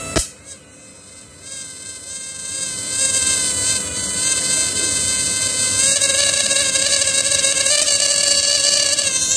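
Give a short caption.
Analog 12 V to 1200 V electric-fishing inverter running with its electrodes in a bucket of water: a high-pitched electrical whine from the transformer and oscillator. After a couple of clicks at switch-on.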